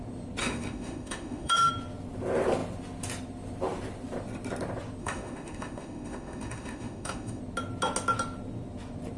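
A metal spoon clinking against a ceramic bowl as ladyfinger biscuits are dipped in strawberry syrup: one sharp ringing clink about one and a half seconds in and a few quick ones near the end, with soft handling sounds between.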